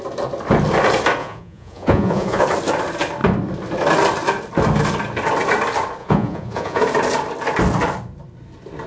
Step Bass Chain 2
For 2021 version of Christmas Carol I recorded my own version of the Marley entrance. The steps are enhanced with a piano note and the chain effect is from an actual tow chain.
carol, christmas, entrance, ghost, marley, steps